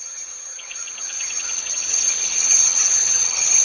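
Insect chorus: a steady high-pitched shrill with a rapid run of chirping pulses joining about half a second in, swelling up as it fades in.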